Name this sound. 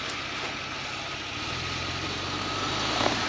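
car engine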